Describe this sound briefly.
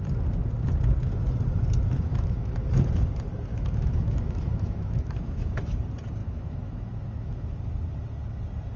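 Steady low rumble of a car moving on the road.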